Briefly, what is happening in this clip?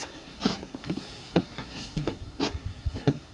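Knife cutting into the wall of a plastic jerrycan in short, irregular scraping strokes.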